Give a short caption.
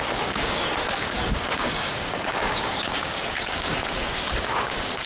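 Footsteps on bare granite rock.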